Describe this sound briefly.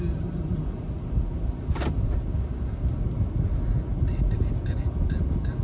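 Car driving slowly, heard from inside the cabin: a steady low rumble of engine and tyres, with a couple of short sharp clicks.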